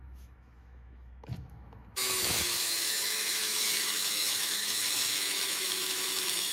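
About one and a half seconds in, an angle grinder with a thin cut-off wheel starts cutting steel plate, which is loud and steady, with a constant whine through the grinding noise. Before that it is fairly quiet, with a small knock.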